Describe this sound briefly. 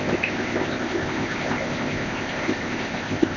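A shallow rocky stream trickling and flowing steadily, with a few small clicks along the way.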